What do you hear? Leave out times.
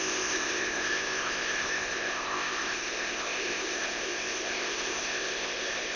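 Hand-held hair dryer switched on and blowing steadily, with a low motor hum and a high whine.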